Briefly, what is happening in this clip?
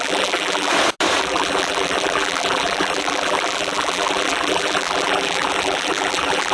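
Clear mountain stream rushing steadily over rocks and spilling down a small cascade between boulders.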